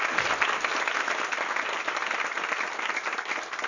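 A large audience applauding, many hands clapping together in a dense, steady patter that eases slightly near the end.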